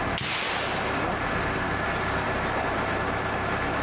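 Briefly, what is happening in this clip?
A truck's engine running steadily at idle.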